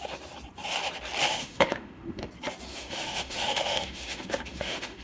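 Paper napkins rustling and crumpling as they are pressed into a thin plastic cup, in uneven bursts, with one sharp click a little under one and a half seconds in.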